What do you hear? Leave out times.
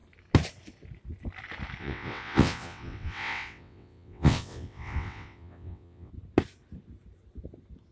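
Aerial firework shells bursting in the sky.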